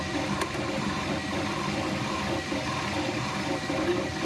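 Flashforge Dreamer 3D printer running as it prints the first layer of a button in concentric rings: a steady mechanical whir with shifting tones from the stepper motors driving the print head.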